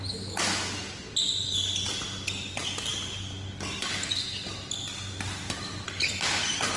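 Badminton doubles rally: several sharp racket strikes on the shuttlecock and short high squeaks of shoes on the court floor, over a steady low hum in a large echoing hall.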